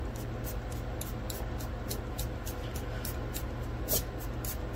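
Airbrush giving short hissing puffs of air and paint, about three a second with a stronger one about four seconds in, as the trigger is worked back and forth with the air hose pinched so the paint spits out as a splatter. A low steady hum runs underneath.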